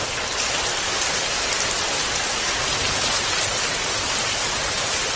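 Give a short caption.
Steady rain sound, an even hiss of falling rain with fine pattering drops and no change throughout, used as the masking bed of a subliminal audio track.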